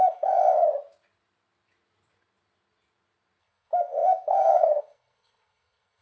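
Spotted dove (tekukur) cooing: two phrases about four seconds apart, each of two short notes followed by a longer drawn-out coo. This is the three-syllable 'kuk 3' call prized by dove keepers.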